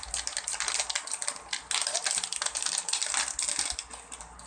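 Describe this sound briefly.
Hands crinkling plastic packaging bags and handling the cardboard box insert, in irregular bursts with short pauses.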